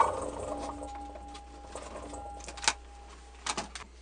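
Blueberries poured out of a plastic clamshell container into a stainless steel mixing bowl, pattering and rattling for about two and a half seconds while the bowl rings faintly. Two sharp clicks follow near the end.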